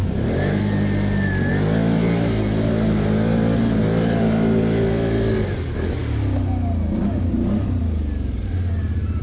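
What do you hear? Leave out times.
ATV engines running through mud, the revs rising and falling several times.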